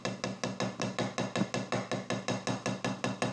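Drumstick tapping steady, even single strokes on the harder black side of a Vater two-sided drum practice pad, about five taps a second.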